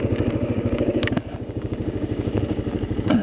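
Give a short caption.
Kawasaki KLR's single-cylinder engine running steadily while the motorcycle rides in rain, over a hiss of wind and wet road.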